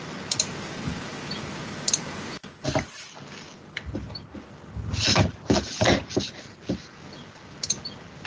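Scattered clicks and taps of a computer mouse and keyboard, heard over a video call, loudest in a quick cluster about four and a half to six seconds in.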